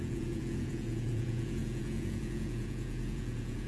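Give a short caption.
Suzuki GSX-R750 SRAD inline-four engine idling steadily through an aftermarket Micron exhaust, a low, even exhaust note that holds one speed throughout.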